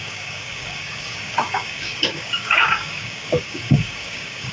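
Potato-and-eggplant curry sizzling in a steel pot, with a steady hiss. About one and a half seconds in, a few sharp clinks and knocks start as a glass lid is handled and set onto the pot.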